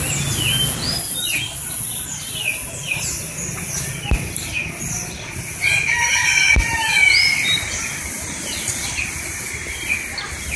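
Many small birds chirping in short rising and falling calls under a steady high-pitched whine, with a rooster crowing in the middle. Two sharp clicks come about four and six and a half seconds in; the second is the loudest sound.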